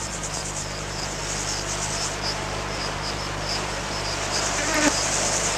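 Grasshopper stridulating: rapid high-pitched buzzy chirps, thick at first and again near the end with separate chirps in between, over the steady low hum and hiss of an old film soundtrack.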